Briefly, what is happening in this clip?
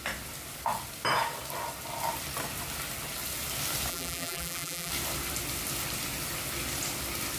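Onion, garlic and julienned ginger sizzling in hot oil in a pot, a steady frying hiss.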